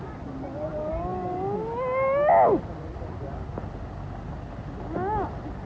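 An animal calling: one long drawn-out call that rises steadily in pitch for about two seconds and breaks off sharply, then a short call near the end.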